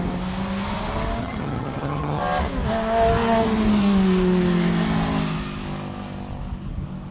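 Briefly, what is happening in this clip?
Race car passing at speed on a track: its engine note rises in pitch as it approaches.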